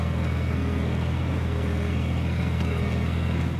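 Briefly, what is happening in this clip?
Farm tractor's diesel engine running steadily.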